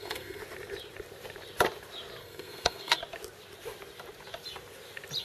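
Wooden folding-kayak frame parts and their metal fittings clicking and knocking as they are handled and fitted together, in irregular sharp clicks, the loudest about two and three seconds in, over a faint steady hum.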